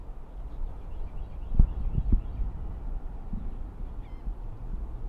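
Low rumble of wind buffeting the microphone with distant surf, a few soft thumps about one and a half seconds in, and faint high bird chirps.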